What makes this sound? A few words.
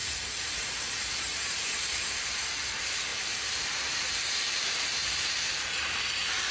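steam locomotive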